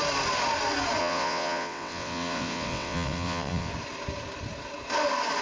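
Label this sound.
electric motor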